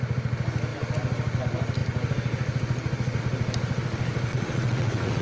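An engine idling steadily, a fast even pulse, with a couple of faint light clicks.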